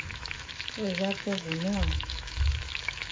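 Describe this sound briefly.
Beef, peppers and onions frying in oil in a stainless steel pot: a steady sizzle full of small crackles.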